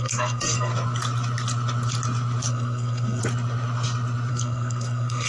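Metal spoon clinking and scraping against a ceramic plate as food is scooped up, a few sharp clicks, the loudest about half a second in, over a steady low hum.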